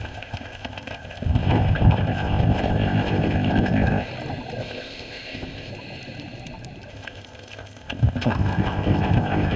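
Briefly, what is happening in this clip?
Scuba diver breathing through a regulator underwater.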